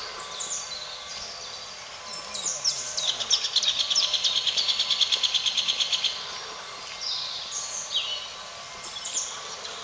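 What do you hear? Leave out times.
Small songbirds chirping and calling on and off.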